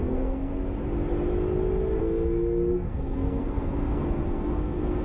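Porsche 991.1 Turbo S's twin-turbo 3.8-litre flat-six, chip-tuned to 615 hp, pulling at full throttle, heard from inside the cabin: the revs climb, drop with one upshift about three seconds in, then climb again. A steady road and tyre rumble runs underneath.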